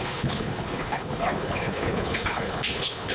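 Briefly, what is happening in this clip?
Pad thai noodles sizzling in a hot wok while a metal spatula stirs them, with repeated scrapes and clinks of the spatula against the pan.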